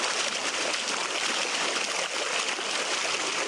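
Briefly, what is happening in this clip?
Steady rush and splash of Nile water flowing fast along a narrow stone-lined irrigation channel and spilling through a gap between stones.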